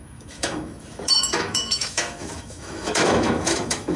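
Thin aluminum sheet panel clinking and rattling against the car's metal radiator support as it is set in place. A sharp, ringing clink comes about a second in, then a few lighter taps, and a longer rattle near the end.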